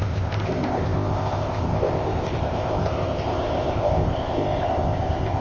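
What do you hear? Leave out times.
Wooden water-buffalo cart rolling along a sand-and-gravel lane: a steady low rumble of its wheels and creaking frame, with faint voices of passengers.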